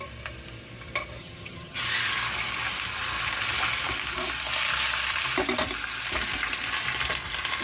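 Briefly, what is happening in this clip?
Squid and sliced garlic frying in oil in a wok.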